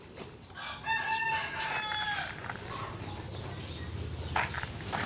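A rooster crowing once: one long call beginning about half a second in and lasting about a second and a half.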